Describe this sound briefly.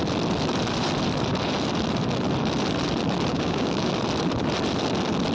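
Wind buffeting the microphone over the steady rumble of a vehicle travelling along a road.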